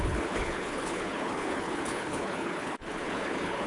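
A pan of boiling, spiced onion water bubbling and hissing steadily, with a soft low plop near the start as a lump of mashed potato drops in.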